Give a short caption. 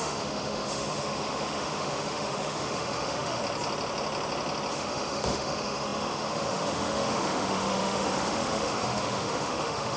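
Diesel engine of a large intercity coach running as the bus pulls slowly away, its note rising and falling a few times.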